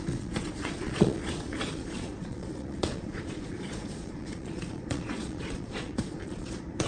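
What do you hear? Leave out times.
Disposable plastic-gloved hands working soft bread dough over a parchment-lined baking tray: small soft taps and rustles.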